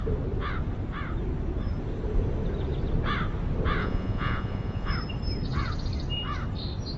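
A crow cawing: three harsh caws, a pause, then a run of six caws about half a second apart, over a steady low rumble. A few higher, thin chirps come near the end.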